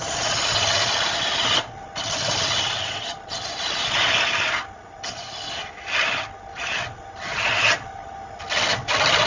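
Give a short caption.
A lathe gouge cutting into a spinning wooden log, giving bursts of scraping and shaving noise over a steady hum.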